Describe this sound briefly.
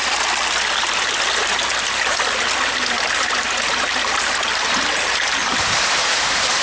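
Shallow rocky stream running over stones.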